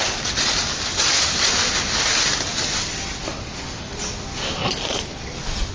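Thin plastic bag crinkling and rustling as a dog struggles with it over its head. The rustling is strongest in the first few seconds, with a sharp click near the start and a few crisp crackles later.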